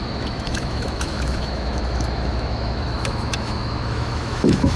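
Steady low background noise on a kayak on the river, with a faint steady high hum and scattered light clicks. A couple of louder knocks come near the end.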